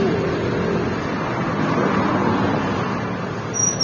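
Road traffic passing along the street, a steady wash of engine and tyre noise, with a high, slightly rising squeal starting near the end.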